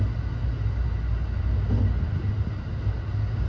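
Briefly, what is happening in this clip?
Running noise heard inside an unpowered JR West 321 series trailer car (Saha 321): a steady low rumble of wheels on rail, with occasional short knocks.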